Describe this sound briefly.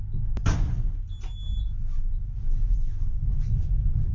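Tram running, heard from the driver's cab as a steady low rumble.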